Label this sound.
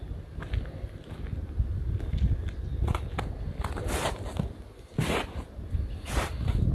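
footsteps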